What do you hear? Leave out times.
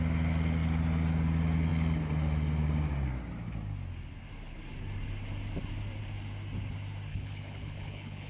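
A canal narrowboat's diesel engine dipping in revs.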